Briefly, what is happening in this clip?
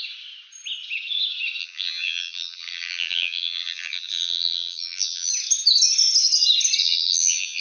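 A dense chorus of small birds chirping, twittering and trilling continuously, high-pitched and overlapping.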